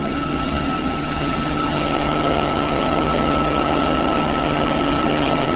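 Steady idling engine hum with a constant higher whine over outdoor background noise.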